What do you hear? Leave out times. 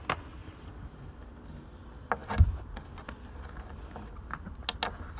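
Scattered light knocks, clicks and rubbing from a handheld phone being moved close against cabin cushions and woodwork.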